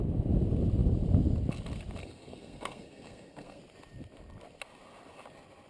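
Wind rushing over the microphone of a paraglider coming in to land, fading away about one and a half seconds in as the glider slows and touches down. After that it is quieter, with a few sharp clicks as the wing settles.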